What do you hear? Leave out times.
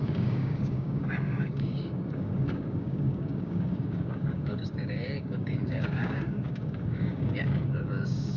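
Steady low hum of an automatic Toyota's engine and tyres heard from inside the cabin while driving, with indistinct voices now and then.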